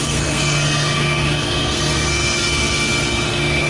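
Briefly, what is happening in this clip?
Mazak Integrex e-1850V/12 II multitasking CNC machine running: a steady machine whine with several held tones over a hiss.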